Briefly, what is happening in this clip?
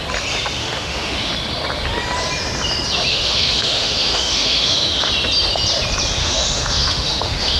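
Many songbirds singing together in a dense dawn chorus of overlapping chirps and trills, over a steady low rumble.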